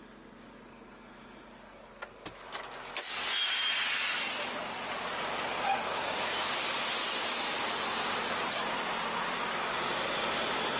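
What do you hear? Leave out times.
Vehicle noise.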